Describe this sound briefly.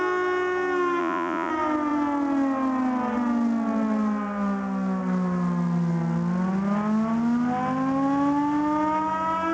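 Air-raid siren wailing.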